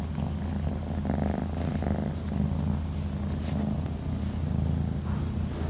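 Tabby cat purring steadily.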